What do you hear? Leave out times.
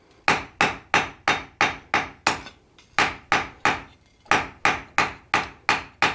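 Hand hammer striking a red-hot steel tail taper on an anvil.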